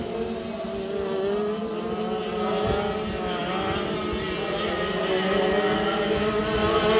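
Several two-stroke dirt kart engines racing, their pitches rising and falling as the karts brake and accelerate around the track, getting louder near the end as karts pass close by.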